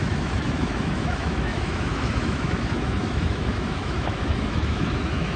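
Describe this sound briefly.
Steady low rumble of idling road vehicles waiting at the lowered level-crossing barriers, mixed with wind buffeting the microphone.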